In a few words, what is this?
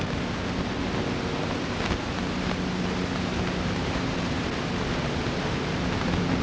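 background noise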